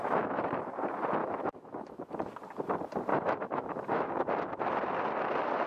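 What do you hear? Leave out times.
Wind buffeting the microphone on open water.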